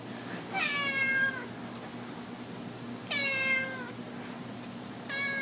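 Domestic cat meowing three times, about two seconds apart, each meow lasting well under a second and sliding down in pitch at its end.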